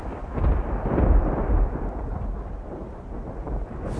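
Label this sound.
rumble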